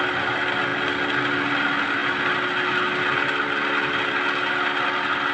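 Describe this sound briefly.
Aviva 1.5 hp electric motor pump running steadily, pumping against a shut ball valve as the line pressure builds toward about 35.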